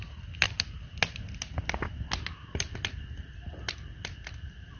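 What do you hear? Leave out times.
Wood campfire crackling, with frequent irregular sharp pops and snaps of burning wood. A faint steady high-pitched drone runs behind it.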